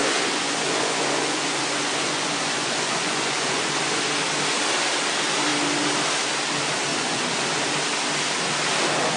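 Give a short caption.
High-pressure car-wash lance spraying water onto a car's body.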